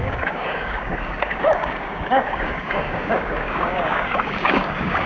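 Choppy sea water sloshing and splashing around a camera held at the water's surface, with irregular small splashes and gurgles.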